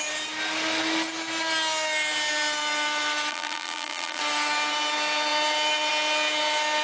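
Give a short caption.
Electric router mounted upside down in a stand, running with a steady high whine while a wooden strip is fed along its fence and its edge is cut, the wood hissing against the bit.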